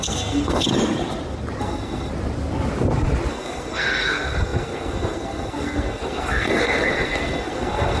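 Tennis balls struck and bouncing on a hard court: a sharp racket hit about half a second in, then single knocks a few seconds apart, with short high squeaks of tennis shoes on the court surface.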